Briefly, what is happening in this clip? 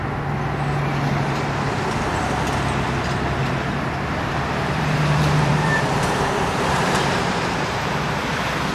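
Boeing 777-300ER's twin GE90-115B turbofan engines at takeoff thrust during the takeoff roll, liftoff and climb-out.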